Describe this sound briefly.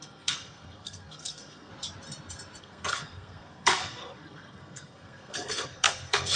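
Copper refrigeration tubing clinking and knocking as a fabricated cooling coil is handled and set in place on a workbench: scattered sharp metallic clinks.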